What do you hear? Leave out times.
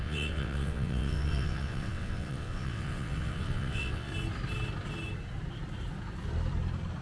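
Train running past the level crossing: a steady, heavy rumble of wheels on the rails, with brief high tones now and then.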